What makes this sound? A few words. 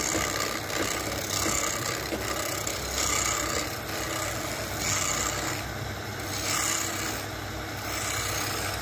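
wood lathe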